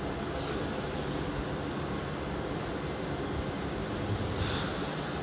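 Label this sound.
packaging machine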